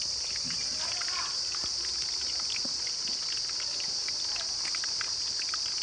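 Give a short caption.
Steady, high-pitched chorus of insects chirring without a break, with scattered faint ticks underneath.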